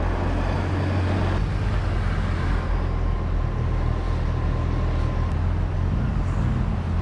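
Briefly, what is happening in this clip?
Motorcycle engine running with a steady low drone under road and wind noise.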